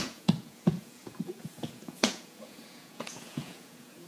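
A baby's palms slapping on a hardwood floor as he crawls: three sharp slaps in the first second, then lighter taps, and one more loud slap a little over two seconds in.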